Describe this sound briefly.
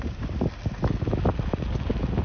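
Wind blowing across the microphone: a loud, uneven rumbling noise with irregular gusts and crackles.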